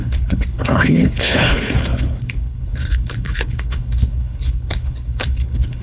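Paper crafting handling: small clicks and rustles of cardstock and peeled foam-dimensional backings, with a louder rub about a second in as a cardstock panel is pressed down onto the card base.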